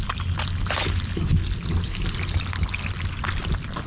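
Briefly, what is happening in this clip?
Slow, careful footsteps across wet, muddy marsh ground, boots squelching in the mud and crackling through low plants and dry stems in scattered, irregular clicks.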